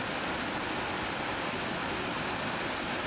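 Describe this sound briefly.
Victoria Falls: a steady, even rush of falling water.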